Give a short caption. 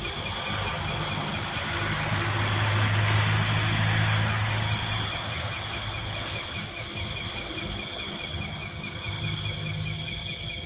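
Night insects, crickets among them, trilling steadily in a faint chorus of several even high-pitched tones.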